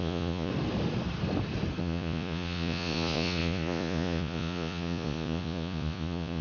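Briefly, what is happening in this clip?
Steady wind rush buffeting the microphone over the low rumble and road noise of the moving vehicle carrying it.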